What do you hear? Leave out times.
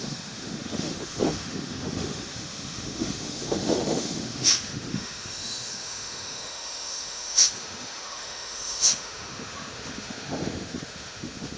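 Sand-hauling dump truck's engine running as it drives along a dirt road, with three short, sharp hisses.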